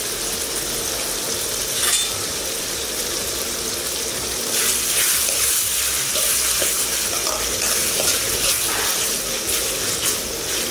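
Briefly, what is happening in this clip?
An onion, tomato and green chilli masala sizzling as it fries in oil in a metal kadai.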